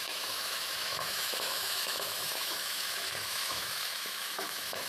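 Diced pumpkin, ginger and soup vegetables sizzling in sunflower oil in a pot, being sweated without browning. A wooden spoon stirs them, knocking and scraping against the pot several times, with the sharpest knock near the end.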